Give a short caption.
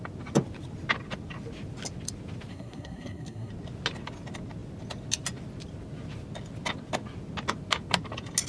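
Steel parts and hand tools clinking and knocking irregularly, with scattered sharp clicks, as a web guide actuator's carriage and guide rods are set into their mounting and bolted down with a T-handle hex key.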